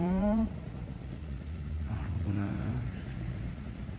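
A motorcycle engine idling at a distance: a low, steady rumble.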